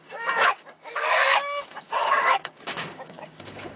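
A rooster held in the hand squawks loudly three times, distress calls at being caught and handled.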